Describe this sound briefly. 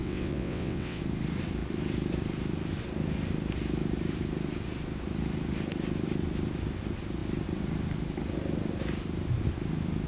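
Domestic cat purring steadily while being stroked.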